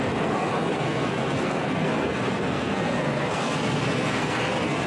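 Water rushing through the sluice gates of the Manggarai floodgate, a loud, steady, unbroken noise.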